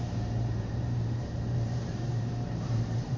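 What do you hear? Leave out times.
A steady low hum from a running machine.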